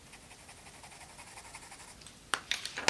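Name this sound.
coloured pencil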